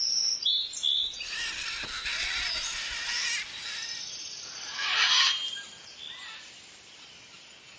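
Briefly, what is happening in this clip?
Jungle ambience of birds chirping and calling.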